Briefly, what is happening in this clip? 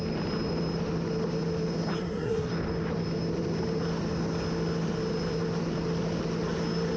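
Sea-Doo RXP-X 300 personal watercraft, with its supercharged three-cylinder Rotax engine breathing through a Riva Racing free-flow exhaust, running at steady high speed.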